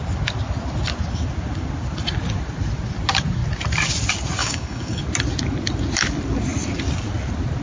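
A black plastic mounting bracket being handled and fitted onto a metal pole: a few sharp clicks and knocks, the loudest about six seconds in, with a short rustle around four seconds, over a low steady rumble.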